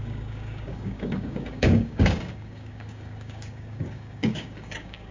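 A door banging: two loud thuds about half a second apart, then a few lighter knocks and clicks, over a low steady hum that stops after the thuds.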